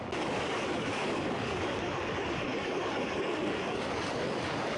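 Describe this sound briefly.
Automatic weapon fire.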